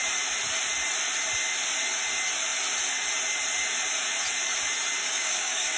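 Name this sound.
hair dryer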